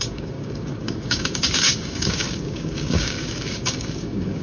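Clear plastic wrapping crinkling and crackling as it is handled and picked open, in irregular crackles with a louder cluster a little under two seconds in and a few single snaps after.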